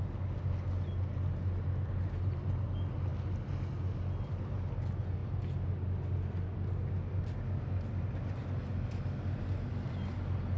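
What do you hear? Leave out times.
Steady low drone of a multi-purpose offshore support vessel's engines as it moves across the harbour, under a haze of wind and water noise.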